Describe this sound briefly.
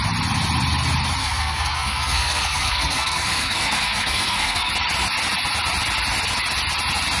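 Hand-held hair dryer running, a steady loud blowing hiss.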